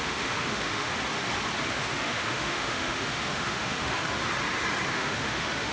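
Steady rushing hiss of spraying and splashing water from the jets and spray features of an indoor water-park splash pad.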